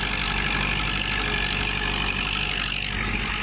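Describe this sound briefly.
IMT 560 tractor's three-cylinder diesel engine running steadily under load while pulling a disc harrow through ploughed soil, heard from the driver's seat.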